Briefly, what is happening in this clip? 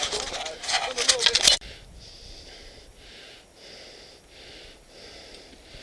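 Mountain bike descending a rocky gravel trail: tyres crunching over loose stones and the bike rattling.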